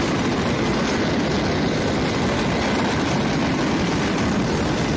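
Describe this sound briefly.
A whole stock of fireworks going off by accident in a dense, unbroken barrage: many overlapping bangs and crackles merging into a steady rumble.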